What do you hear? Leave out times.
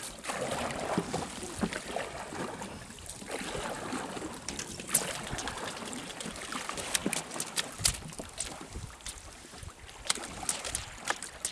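Water lapping and trickling around a small open fishing boat while a handline is hauled in by hand, with scattered sharp clicks and taps throughout.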